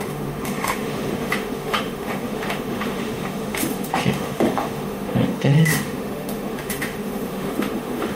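Phillips screwdriver turning a screw in a metal mounting bracket: faint, irregular ticks and clicks of the bit working the screw head, with a few louder clicks about three and a half to five and a half seconds in.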